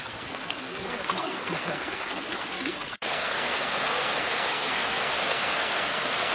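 Water pouring through a wooden pond spillway in a steady, loud rush that cuts in abruptly about halfway through. Before it, quieter outdoor noise with faint voices.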